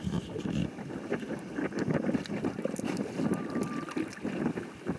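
Wind buffeting the microphone over water lapping and slapping against the hull of a small boat, in a dense, uneven rush with many small knocks.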